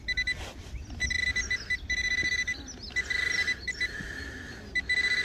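Metal detector giving a steady high target tone with a few overtones, breaking off briefly and coming back about once a second, over the detectorist digging at the signal.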